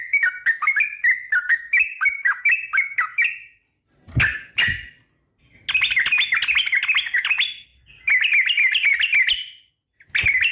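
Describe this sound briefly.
Yellow-vented bulbul singing loud, rapid runs of repeated chirpy notes, several runs broken by short pauses. A few brief soft knocks come between runs.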